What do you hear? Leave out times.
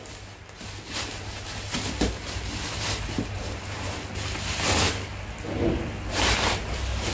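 Black plastic shipping bag crinkling and rustling in irregular bursts as it is handled and pulled open, with a few sharper crackles.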